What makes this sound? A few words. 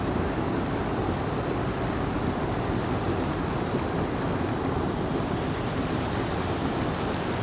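owl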